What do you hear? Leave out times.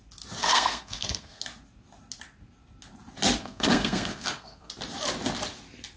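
Packing tape on a cardboard shipping box being slit with a knife and torn, in irregular bursts of tearing and scraping with short pauses, as the cardboard flaps are pulled open.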